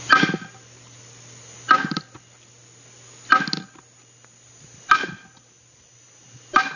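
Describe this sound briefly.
Steady chopping at an old cashew tree stump and its roots with a metal hand tool.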